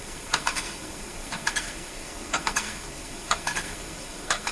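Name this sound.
clock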